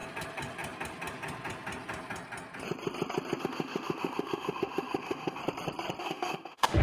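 Tractor engine running with an even chugging beat, about six or seven pulses a second, louder from about two and a half seconds in. About six and a half seconds in it breaks off into a loud splash of the toy tractor dropping into a tub of water.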